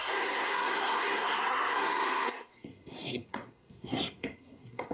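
Bench drill press boring a hole into a wooden block with a twist bit, running steadily for about two and a half seconds and then stopping abruptly. It is followed by a series of short rubbing strokes as wood chips are brushed off the block by hand.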